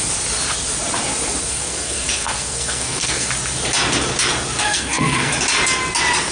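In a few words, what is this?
macaw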